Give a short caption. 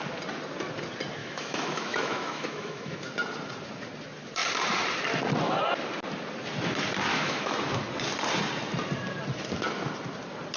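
Badminton rally.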